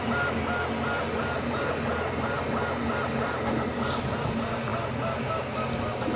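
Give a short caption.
QIDI Q1 Pro 3D printer printing, heard faintly.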